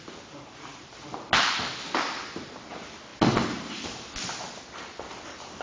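Sharp slaps and thuds of bare feet and bodies striking a padded training mat during sparring, four hits with a short echo each, the loudest about 1.5 and 3.1 seconds in.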